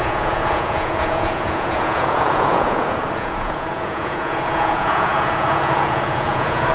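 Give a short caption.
Steady mechanical rumble of a heavy vehicle.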